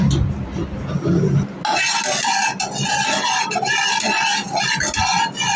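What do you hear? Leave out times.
A spoon stirring and scraping mustard seeds and urad dal around a non-stick pan of hot oil while they temper.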